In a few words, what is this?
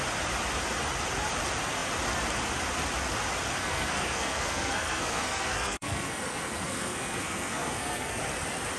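rushing noise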